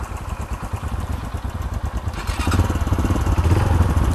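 Yamaha 125 motorcycle's single-cylinder engine running, a steady rapid pulsing note that grows fuller about two and a half seconds in.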